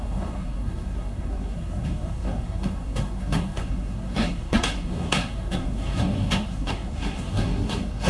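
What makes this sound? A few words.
hammer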